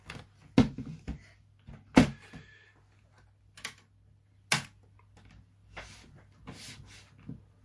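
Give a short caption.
Irregular sharp clicks and knocks.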